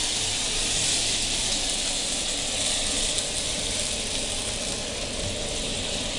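Beef tenderloin steaks sizzling steadily in melted butter and whisky in a frying pan as the whisky is flambéed and burns off.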